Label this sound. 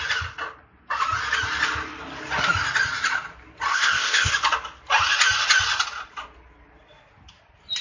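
motorcycle starter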